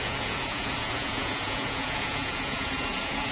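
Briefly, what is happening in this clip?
Sawmill machinery running: a steady, engine-like drone.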